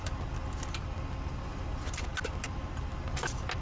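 Sharp plastic clicks and light clatter as the battery cover of a wireless thermometer's outdoor sensor is pried off and the batteries are taken out onto a wooden table: one click near the start, then two small clusters of clicks in the second half, over a steady low hum.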